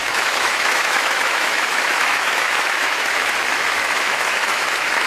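A large audience applauding, breaking out sharply just after the start and holding steady.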